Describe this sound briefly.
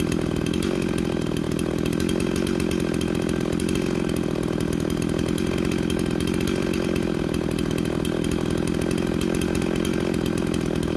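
Stihl chainsaw engine running at a steady, unchanging speed, with no revving up or down.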